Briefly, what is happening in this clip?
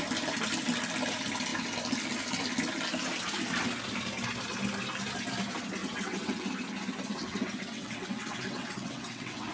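Water running steadily from the spout of an old stone village fountain (çeşme), an unbroken splashing rush.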